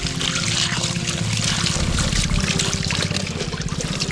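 Water from a garden hose spraying and splashing into a plastic toy dump truck bed, rinsing out wet sand and mud. A steady low hum runs underneath.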